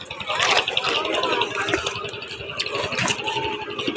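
Indistinct voices of people nearby over a running engine, with a fast, even ticking in the first half.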